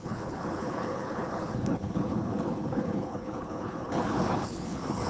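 Steady, loud roar and sizzle of a street-food stall's gas-fired pan, with a single click about a tenth of a second in.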